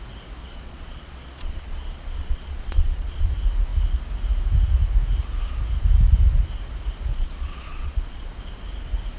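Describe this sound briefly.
Crickets chirping in a fast, steady, high trill, with shorter bouts of lower chirping now and then.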